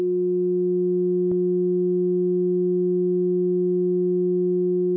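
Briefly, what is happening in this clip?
Small loudspeaker driver in a 3D-printed scale-model subwoofer enclosure playing a steady 360 Hz sine test tone (60 Hz scaled), measured at about 131.8 dB at the sensor.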